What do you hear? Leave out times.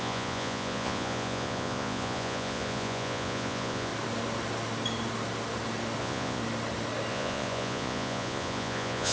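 Steady low hum of a stationary subway train's ventilation and air-conditioning equipment.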